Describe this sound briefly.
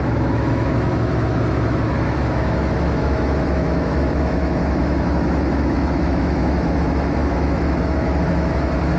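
Ship's engine-room machinery, generator engines among it, running: a loud, steady drone.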